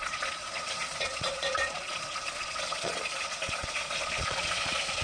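Ginger-garlic paste frying in hot oil with mustard seeds and curry leaves in an aluminium pot: a steady sizzle, the tempering (tadka) for sambar. Scattered clicks of a steel spoon stirring and tapping against the pot run over it, more of them in the second half.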